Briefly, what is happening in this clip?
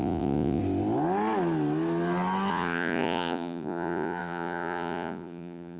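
Motorcycle riding past, its engine revving up through the gears with the pitch climbing and dropping at each shift, easing off.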